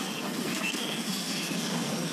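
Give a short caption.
Savanna bush ambience.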